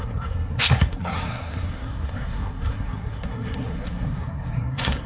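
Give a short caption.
A knife cutting and scraping through a fish carcass on a plastic folding table. There are a few sharp knocks as the blade strikes the tabletop.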